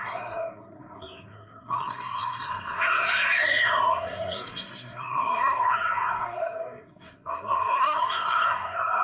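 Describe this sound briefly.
Domestic cats yowling at each other in a standoff.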